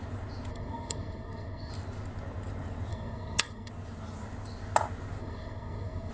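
A few short, sharp clicks over a faint steady low hum, the two loudest about three and four and a half seconds in.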